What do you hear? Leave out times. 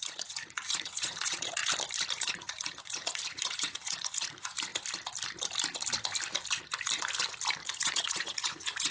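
A large bully-type dog lapping water from a metal pot with its tongue: rapid, continuous splashing laps with no pause, a thirsty dog taking a long drink.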